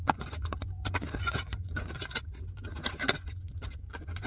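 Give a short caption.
Thin aluminium drink cans being scored and cut with a craft knife and handled: irregular clicks, scrapes and crinkles of the can metal, over a steady low hum.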